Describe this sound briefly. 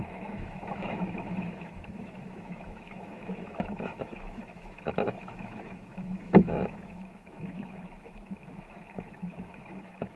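Crew paddling a wooden war canoe: steady splashing and churning of paddle blades in the water, muffled. A few sharp knocks stand out.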